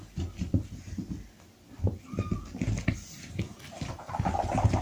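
Irregular soft thumps and rustles of a spotted kitten being handled and wriggling on a blanket, with a brief faint squeak about two seconds in.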